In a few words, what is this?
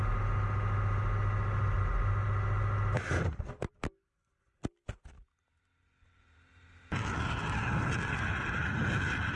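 rocket launcher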